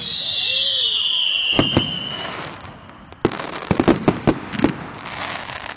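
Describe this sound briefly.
Fireworks display.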